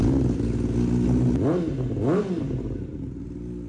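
Kawasaki ZX-10R's inline-four engine idling, revved twice in quick succession about two seconds in, each rev rising and falling back, then settling to a steady idle.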